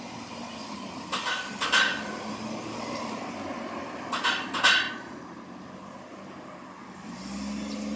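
Cars driving over a railway level crossing. Each car gives a pair of clattering thumps as its front and then rear wheels cross the rails: one pair about a second in, another about four seconds in. Near the end, another car's engine and tyres come up.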